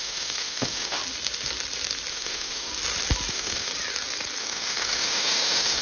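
Chopped onions frying in hot avocado oil with whole spices: a steady sizzle, with a few light knocks.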